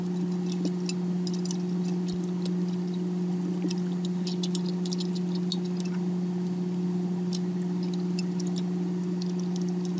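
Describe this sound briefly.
Scattered small clicks and taps of pliers and small metal tools working on wiring and a circuit board.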